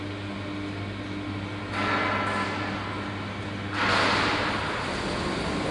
hardware wholesale U Pergamonky
one of the last wholesale iron factory hall in Prague.